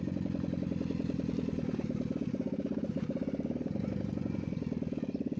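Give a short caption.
Rebuilt 110cc motorcycle engine running, its exhaust a rapid, even pulsing beat that grows gradually quieter.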